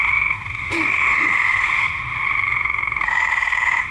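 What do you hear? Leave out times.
A chorus of frogs calling.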